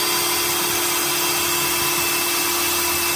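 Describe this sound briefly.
Metal lathe running and turning a steel bar, the cutting tool taking a cut.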